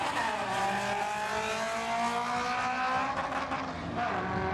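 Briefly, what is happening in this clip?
Drag car's engine accelerating hard down the strip.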